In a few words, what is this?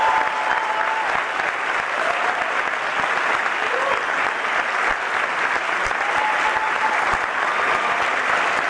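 audience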